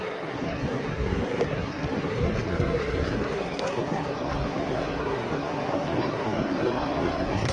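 Steady rush of river water, with wind buffeting the phone's microphone.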